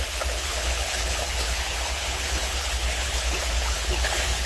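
Steady outdoor background hiss with a low rumble underneath, and a few faint light taps as dry twigs are slotted by hand into a titanium twig stove.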